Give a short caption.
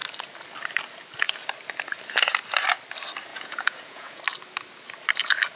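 Scattered sharp clicks and wet crunching from hands working an opened freshwater mussel, as pearls tap against the shell's nacre and against each other.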